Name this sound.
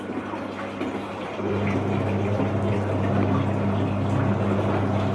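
motor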